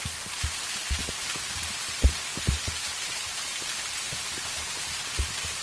Parc Saint Nicolas, Angers, France - (589 ORTF) Waterfall
Recording of a waterfall. From some perspective, this could be perceived as a "broken recording", but I guess this is exactly the situation, where unwanted elements sound quite interesting and fit pretty well. The recorder was placed too close to the waterfall, thus big droplets from splashes were hitting its boxing.
Recorded with Sony PCM D100